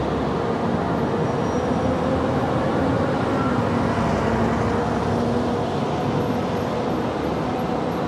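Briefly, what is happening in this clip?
Disneyland tram, a tractor unit towing a string of open passenger cars, rolling past at low speed.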